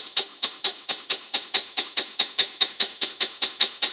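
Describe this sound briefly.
Stuart 5A model steam engine running on compressed air, making a regular clicking beat once per stroke.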